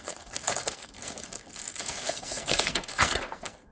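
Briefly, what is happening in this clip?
Clear plastic packaging wrap crinkling as it is pulled open and off by hand.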